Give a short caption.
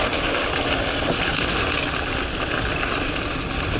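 Kit-built electric mountain bike being ridden on a trail: a steady rolling noise with a few light knocks and rattles.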